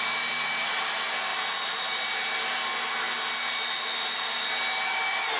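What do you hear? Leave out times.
Table saw motor running with a steady whine as a walnut board is fed past the blade to rip a fresh edge.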